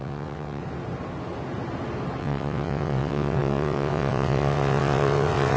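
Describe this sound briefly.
NJ Transit double-deck passenger coaches rolling past close by, a steady rush of wheels and air.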